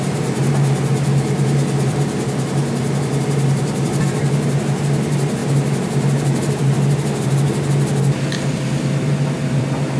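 Steady low hum with an even hiss over it, room noise from the kitchen, with a faint click near the end.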